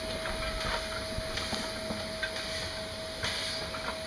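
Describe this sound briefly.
Small narrow-gauge steam locomotive running, heard from on board.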